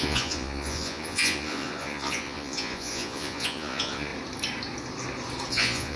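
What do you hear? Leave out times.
Wet eating sounds of fufu pinched and dipped by hand into banga soup and chewed: squishes and mouth smacks. They come as scattered short clicks.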